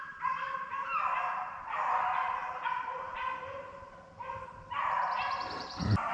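A pack of beagles baying in full cry while running a rabbit, several dogs giving long, drawn-out, overlapping notes.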